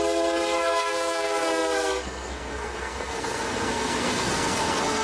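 Nathan P3 air horn on an EMD GP38-2 diesel locomotive sounding a long chord, which sags slightly in pitch and stops about two seconds in. The train's running noise and diesel rumble follow, until a sudden cut near the end.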